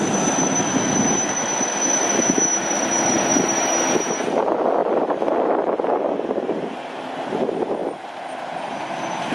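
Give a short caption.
Heavy road-train trucks driving by.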